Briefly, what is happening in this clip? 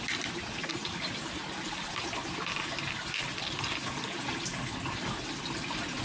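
Light metal chain for a hanging planter clinking and rattling as it is handled and untangled.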